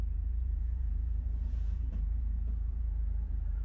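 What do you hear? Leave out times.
Steady low rumble with a faint hum over it, with no insect calling heard.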